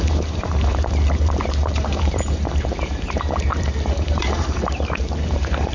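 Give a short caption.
Pot of thick bean and pigtail soup at a rolling boil.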